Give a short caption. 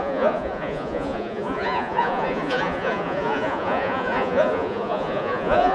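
A crowd of spectators chattering in a large hall, a steady babble of many overlapping voices with no single voice standing out.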